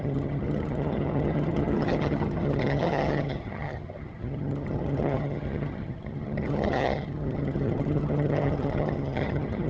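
Wind rushing over a helmet-mounted camera's microphone while skiing downhill. The hiss and scrape of skis on snow swells at each turn, every second or few.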